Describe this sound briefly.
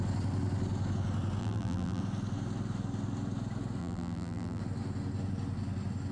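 Lawn mower engine running steadily at working speed.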